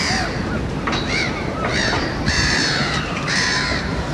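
A bird calling about five times in a row, the later two calls longer than the first ones.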